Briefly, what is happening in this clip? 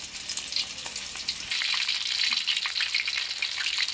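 Red arowana steaks deep-frying in hot oil in a wok.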